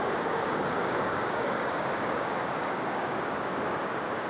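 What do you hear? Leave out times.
Small waterfall pouring between boulders into a pool, a steady rush of water.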